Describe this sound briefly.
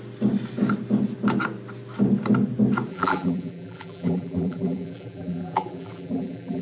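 A metal hand pick scraping and tapping on a CNC-cut metal sheet as the cut-out lettering is pried free, with irregular small scrapes and a few sharp clicks over a steady low hum.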